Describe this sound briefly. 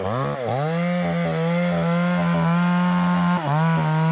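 Small Falcon two-stroke chainsaw running at high revs as it cuts into a tree trunk.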